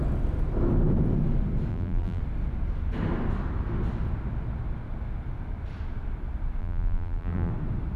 Bonn, Deutschland - urban drum-machine bonn
A bicycle and walking path is leading under the Adenauer bridge directly along the rhine. And as is often the case in such architectural situations, these places become walkable drum-machines due to their traffic.
23 July 2010, 14:10